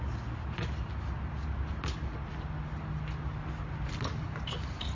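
Basketball bouncing on an outdoor court: four sharp, separate bounces, unevenly spaced.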